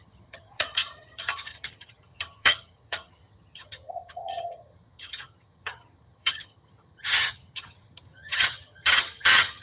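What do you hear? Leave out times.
Loose metal bolts and hardware clinking and rattling in irregular bursts as they are rummaged through by hand, with short pauses between.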